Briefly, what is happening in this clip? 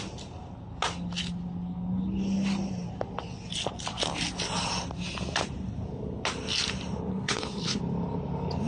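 Knife chopping into the husk of a green coconut.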